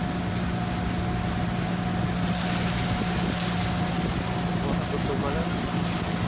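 Engine of a motorized outrigger boat (bangka) running steadily under way: a constant low drone with a steady hum.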